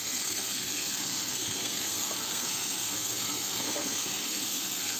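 Bhola fish fritters wrapped in bottle gourd leaves, freshly put into hot oil, sizzling steadily in the pan.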